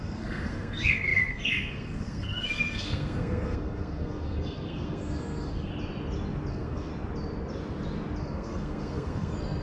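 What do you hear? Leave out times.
Songbirds singing in woodland.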